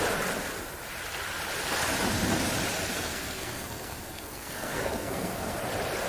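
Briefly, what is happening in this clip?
Ocean surf.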